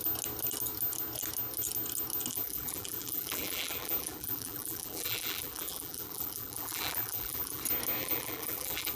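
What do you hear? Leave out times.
Close-up ticking of a running mechanical watch movement, the Sicura BFG 158 jump-hour calibre, with occasional sharper clicks of steel tweezers against its metal parts. A steady hum from a clothes dryer runs underneath.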